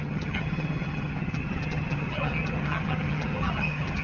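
Wooden pestle scraping and knocking as it grinds peanut ketoprak sauce in a plate, under a steady low rumble like engines and voices talking from about halfway in.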